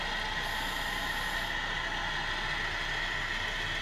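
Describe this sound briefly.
Underwater recording during propeller polishing.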